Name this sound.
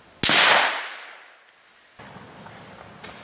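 rifle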